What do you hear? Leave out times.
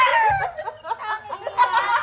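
Dead silence broken by two short clicks.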